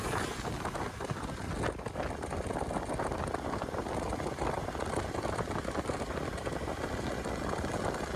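Wind rushing and buffeting over the microphone on a moving Bajaj motorcycle, with the bike's engine and road noise steady underneath.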